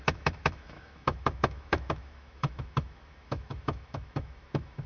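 Fingers tapping and knocking repeatedly on the upper dashboard trim piece of a 2013 Toyota RAV4, in short quick runs with brief pauses. The knocking tests the trim for a dash rattle, which is traced to this trim piece flexing.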